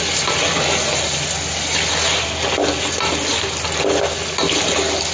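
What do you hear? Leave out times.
Chicken pieces frying in oil with a steady sizzle as a wooden spatula stirs and turns them in the pot, scraping and knocking against the pot now and then.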